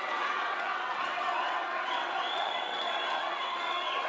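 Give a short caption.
Arena crowd cheering and shouting after a knockout, many voices overlapping at once.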